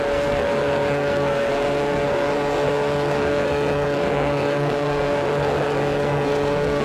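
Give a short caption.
Electric motor and propeller of a Hobbyking SkyEye FPV plane, heard from the onboard camera in flight: a loud, steady drone with two clear tones over wind rush.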